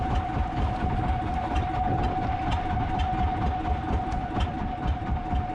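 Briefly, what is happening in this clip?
An engine running steadily, with a rapid low pulsing and a steady whine above it, most likely the fishing boat's motor.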